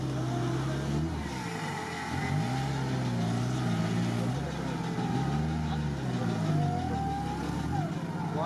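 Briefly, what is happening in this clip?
Suzuki Samurai's engine revving up and down again and again as the off-roader grinds slowly forward through deep swamp mud.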